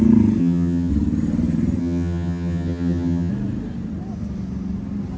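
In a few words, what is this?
vehicle engine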